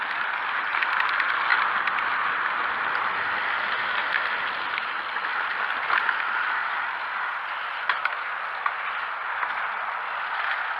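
Cannondale full-suspension mountain bike being ridden: a steady hiss of tyre and air noise, with scattered sharp ticks and rattles from the bike over bumps.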